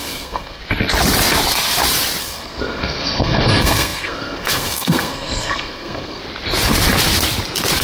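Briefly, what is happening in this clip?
Rustling and swishing of brush and undergrowth in irregular bursts.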